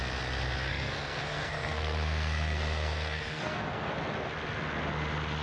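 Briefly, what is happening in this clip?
Paramotor engine and propeller running steadily in flight, heard close up from the pilot's harness, its level wavering only slightly.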